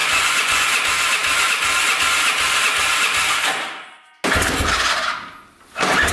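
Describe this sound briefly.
Electric starter cranking a Can-Am Outlander 400's single-cylinder engine with the spark plug out and a compression gauge fitted.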